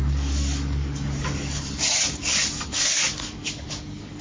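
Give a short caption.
Handling noise.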